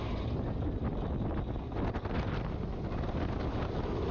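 Wind rushing over the microphone over the rumble and clatter of an Intamin inverted roller coaster's wheels on the track as the train runs at speed.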